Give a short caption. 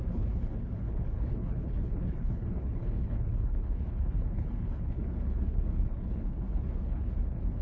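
A car driving along: a steady low rumble of road and engine noise, with a few faint ticks.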